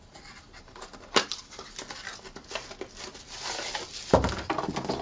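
Cardboard packaging being handled: a small white product box is lifted out of a shipping carton with rustling and crinkling and a few sharp taps, and a single heavier thump a little over two-thirds through.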